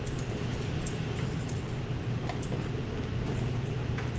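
A few faint computer mouse clicks over a steady low hum.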